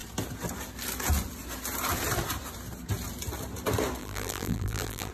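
Plastic wrapping crinkling and packing rubbing against the cardboard box as a boxed appliance is pulled out, with two louder thumps, one about one and a half seconds in and the loudest about four seconds in.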